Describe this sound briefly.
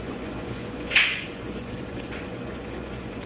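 Soft handling sounds as fried vegetable slices are laid by hand into a stainless steel pot, over a steady faint hum.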